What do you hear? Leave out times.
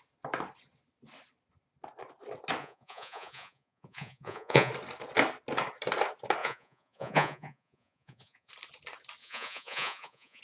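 Foil trading-card pack wrapper and box packaging being torn open and crumpled by hand.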